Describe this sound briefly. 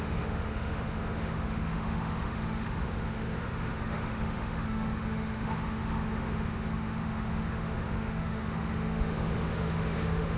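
Gasoline-powered balloon inflator fans running steadily with a constant engine drone.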